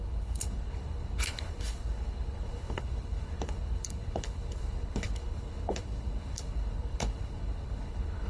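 Small scissors snipping leaves off a potted plant: about ten crisp cuts at irregular intervals, the loudest about one and a half seconds in.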